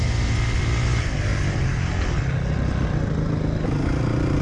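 Honda CRF250 dirt bike's single-cylinder four-stroke engine running steadily as the bike is ridden across rough grass, heard from the rider's helmet camera; the engine note changes about four seconds in.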